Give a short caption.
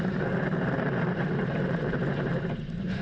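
Dirt-track race car engine running at speed, loud and steady.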